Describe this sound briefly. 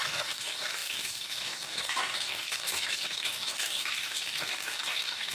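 An egg frying in hot oil in a wok, sizzling steadily with crackles and pops.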